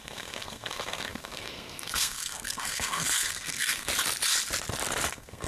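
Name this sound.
plastic bag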